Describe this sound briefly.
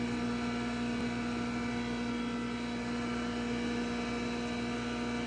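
Wheat straw (bhusa) grinder machine running under load as straw is fed into its hopper.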